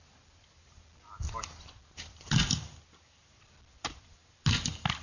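Football being thrown and caught between the coach's hands and a goalkeeper's gloves: a few sharp slaps spread out, the loudest about halfway through and a quick pair near the end.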